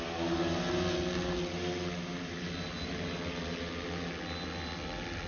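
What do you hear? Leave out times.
Multi-rotor agricultural spray drone's propellers humming in flight.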